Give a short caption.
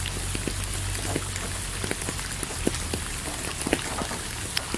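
Steady rain falling, with many separate drops ticking sharply close by.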